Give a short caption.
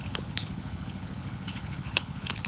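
Cat crunching dry kibble.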